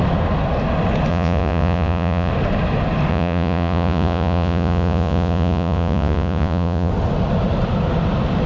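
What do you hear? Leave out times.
Steady wind rushing over the camera microphone of a bicycle rolling along an asphalt road, a dense, deep rumble with no breaks.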